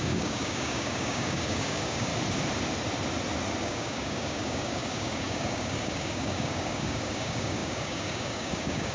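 Ocean surf breaking and washing in over a rocky reef shore, a steady rushing wash of waves, with wind buffeting the microphone.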